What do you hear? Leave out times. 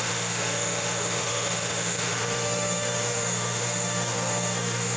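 Bench grinder running steadily with a wire wheel, brushing carbon deposits off an engine valve held against it: a constant motor hum under a steady high scratching hiss.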